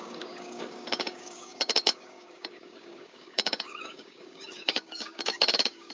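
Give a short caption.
A Yamaha 125ZR motorcycle swing arm being scrubbed with a rag and shifted about on a concrete floor: irregular clinks and knocks of metal on concrete, with the rag rubbing between them.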